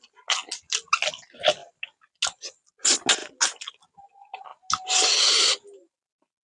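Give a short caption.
A person chewing and lip-smacking a handful of rice and fish curry eaten by hand.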